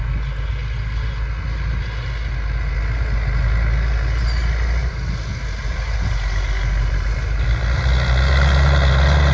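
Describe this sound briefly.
Fendt 920 Vario TMS tractor's six-cylinder MAN diesel engine working under load while pulling a Horsch Joker disc harrow.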